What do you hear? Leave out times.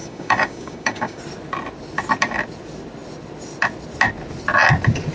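Light, irregular clicks, about a dozen.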